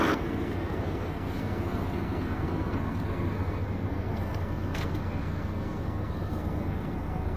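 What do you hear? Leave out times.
Renault D Wide truck tractor's diesel engine idling steadily.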